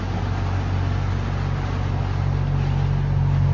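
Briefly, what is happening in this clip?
Steady low hum of a portable air conditioner running.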